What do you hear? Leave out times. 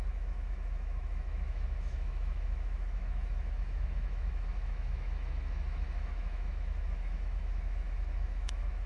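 Diesel-electric freight locomotive R22 rumbling steadily at idle.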